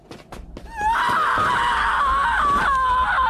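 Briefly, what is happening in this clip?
A person wailing.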